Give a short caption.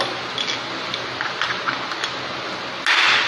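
Hard plastic parts of a phone holder clicking and clacking as it is handled and assembled.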